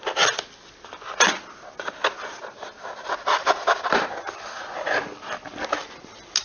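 Hand-tool work on parts inside a planer's top casting: scattered metal clicks, scrapes and rubbing, with one sharper knock about four seconds in.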